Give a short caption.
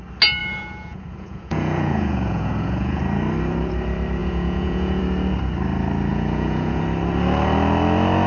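Ducati Scrambler Icon's air-cooled L-twin idling.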